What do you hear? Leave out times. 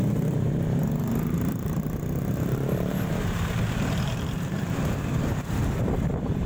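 Steady road-vehicle running noise mixed with wind rushing over the microphone while riding along a road.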